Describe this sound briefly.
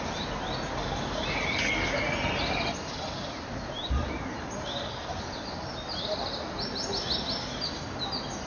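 Several songbirds singing and calling, a scatter of short chirps and trills.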